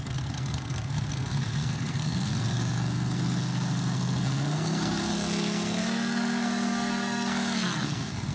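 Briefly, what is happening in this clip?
Moki radial engines of giant-scale RC F4U Corsair models running at a steady idle.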